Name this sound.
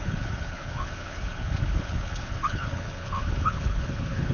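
dog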